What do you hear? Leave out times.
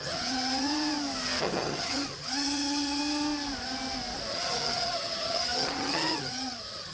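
FPV racing quadcopter's motors whining as heard through the onboard camera, the pitch swinging up and down sharply with throttle changes.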